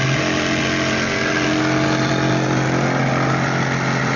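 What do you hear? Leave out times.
Cordless jigsaw cutting a curve through plywood, held upside down beneath the sheet.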